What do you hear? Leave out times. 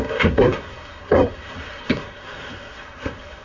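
Screwdriver prying the old wooden handle scale off a rusty hedge knife's tang: the wood cracks and scrapes as it splits away.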